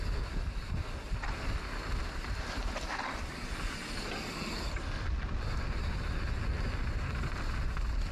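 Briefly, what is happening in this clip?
Raw ride sound of a mountain bike on a dirt flow trail: tyres rolling over the ground with wind rushing over the camera microphone, and a few short clicks and rattles from the bike now and then.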